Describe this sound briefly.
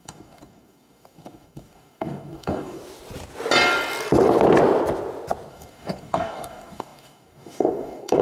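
Vinyl flooring planks being laid and clicked together on a wood subfloor, with scattered knocks and taps.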